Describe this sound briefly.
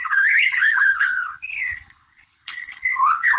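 A caged white-rumped shama singing: varied whistled phrases in quick runs, broken by short pauses, with a few sharp, shrill notes among them. The bird is in moult, still pushing out new tail feathers, yet keeps singing.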